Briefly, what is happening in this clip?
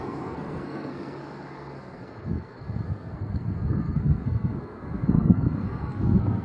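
Wind buffeting the microphone in irregular gusts of low rumble.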